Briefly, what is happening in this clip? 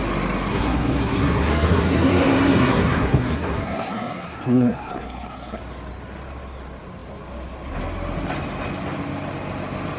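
Rubbish truck running at the kerb, with several sharp bangs and clanks as bins are handled, and a hiss of air brakes.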